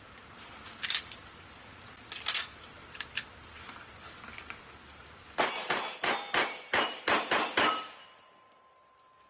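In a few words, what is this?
pistol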